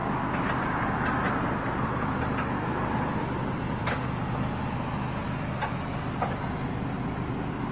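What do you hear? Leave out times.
Steady low rumble with a faint hum, broken by a few faint short clicks.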